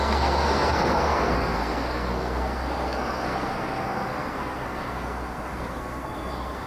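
Street ambience: a vehicle passing, its low rumble and road noise swelling about half a second in and slowly fading. A few faint bird chirps near the end.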